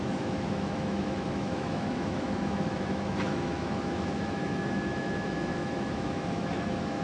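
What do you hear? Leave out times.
Ring rolling machine running as it rolls a red-hot steel ring: a steady machine drone with several held tones.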